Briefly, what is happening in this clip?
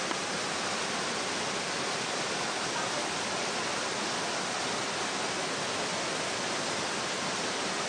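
Rushing water of a waterfall and rocky mountain stream: a steady, even rush with no break.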